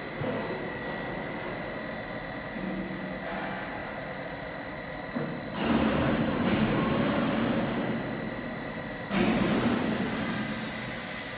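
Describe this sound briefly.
High-speed mixer running, a loud steady machine whine with several high tones.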